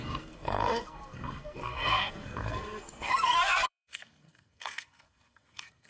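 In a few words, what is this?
warthog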